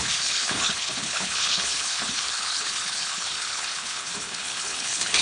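Chopped onion and tomato sizzling in oil in a black wok, with a spatula stirring and pressing the mixture in repeated strokes to mash the salted tomatoes down into a masala. One sharp click near the end.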